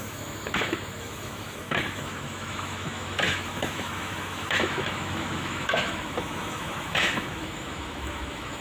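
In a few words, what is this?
coconut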